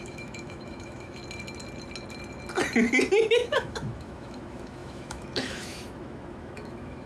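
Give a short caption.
Bowl of Hongcho red vinegar drink handled and sipped close to a phone microphone for ASMR: a stream of small clinks and clicks.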